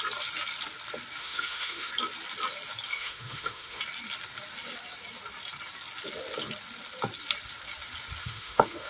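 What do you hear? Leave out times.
Sliced onions sizzling in hot oil in a steel kadhai as they are browned, stirred with a wooden spatula that knocks against the pan now and then.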